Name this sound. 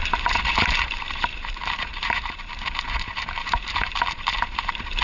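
bicycle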